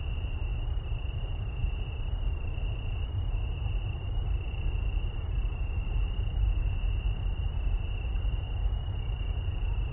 Rheinufer / An der Schanz, Köln, Deutschland - Italian tree crickets, traffic
Köln, at the river Rhein, italian tree crickets, other crickets, cat traffic, drone of a ship passing-by
World Listening Day 2019
(Sony PCM D50, DPA4060)
Regierungsbezirk Köln, Nordrhein-Westfalen, Deutschland, 18 July 2019